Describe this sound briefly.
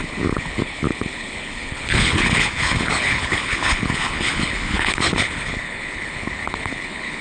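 Steady rushing of whitewater rapids and falls in the gorge below.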